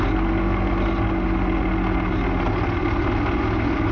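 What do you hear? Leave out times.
ATV engine running steadily under way, heard from a camera mounted on the machine, its pitch shifting slightly a couple of times as the riding speed changes.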